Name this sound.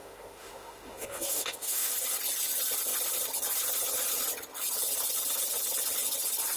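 chisel sharpening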